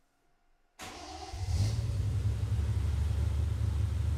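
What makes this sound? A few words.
car engine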